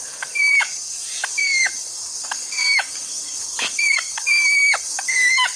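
A lorikeet squawking while it is caught and held to have its cut wing feathers pulled: a run of short, shrill calls, each ending in a quick drop in pitch.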